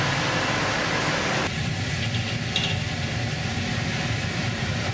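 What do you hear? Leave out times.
Steady roar of gas-fired glassblowing furnaces and glory hole.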